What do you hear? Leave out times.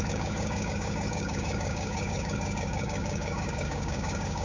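Volvo Penta 350 cubic-inch V8 sterndrive engine cold-starting through a Corsa through-hull exhaust.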